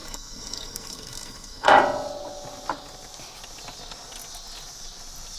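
A single sharp knock of a hard object, with a brief ringing tail, about two seconds in, then a fainter click a second later, over a steady high-pitched hiss.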